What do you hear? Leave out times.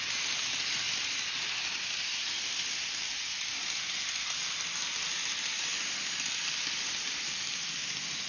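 N-gauge model electric train (KATO JR 211 series) running around its track: a steady hissing rattle of small wheels on the rails and motor, swelling and easing as the train circles.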